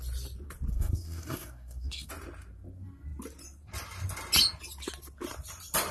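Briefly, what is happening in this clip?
Lovebirds chirping in high-pitched bursts.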